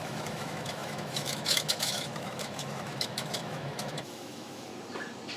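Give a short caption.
Bakery kitchen work noise: a steady machine hum under scattered clinks and knocks of utensils.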